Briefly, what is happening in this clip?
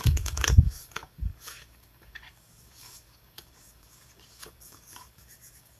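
Paper label-sticker sheets being handled and shuffled, and the pages of a label pad flipped.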